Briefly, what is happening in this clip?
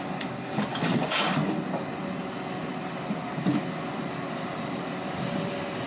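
Lorry-mounted timber crane running steadily on the truck's engine-driven hydraulics as its grab unloads logs, with several hard wooden knocks as logs are dropped and settle on the pile.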